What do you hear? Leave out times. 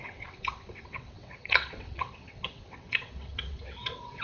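Chewing rujak of sliced young mango, with irregular clicks and crunches, some from a spoon against the plate.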